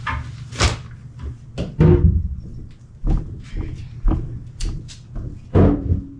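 Kitchen clatter: a run of knocks and thuds from cupboard doors and dishes being handled. The two loudest come about one and a half seconds in and about five and a half seconds in, the last with a short ring.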